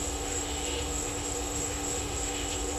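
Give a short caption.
Steady electrical hum with several tones at once, from the live camera's equipment.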